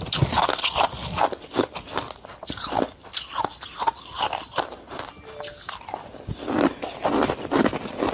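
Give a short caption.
Shaved ice being bitten and chewed: irregular crisp crunches as the ice breaks up in the mouth.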